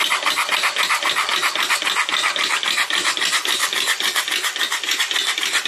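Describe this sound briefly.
Miniature live-steam walking-beam engine running fast, its cylinder exhaust and linkage giving a rapid, even chuffing clatter.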